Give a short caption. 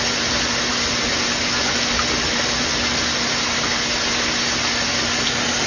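Brastemp 14 kg top-load washing machine filling: water pours in from the rim around the drum onto a load of jeans, making a steady splashing hiss.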